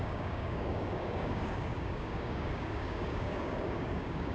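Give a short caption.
Light-rail tram running through an underground tunnel, a loud steady rumble and rattle of wheels on rails heard from aboard the car.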